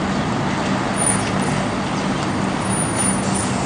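Diesel bus engine running with a steady hum as the bus pulls slowly forward, with general road traffic noise around it.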